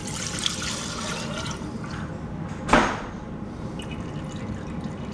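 Used frying oil pouring from a glass bowl into a FryDaddy deep fryer, a steady trickle that tapers off as the bowl drains. About two and a half seconds in there is a single sharp knock.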